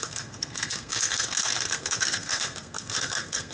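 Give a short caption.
GAN 356 Air UM 3x3 speedcube being turned at speed: rapid plastic clacking as the layers snap around, in quick flurries with brief pauses.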